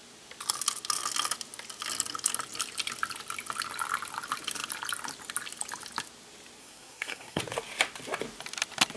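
Fecal flotation solution poured from a plastic gallon jug into a small plastic cup, a thin stream trickling and splashing for about five seconds. Near the end come a few knocks as the jug is set down on the table.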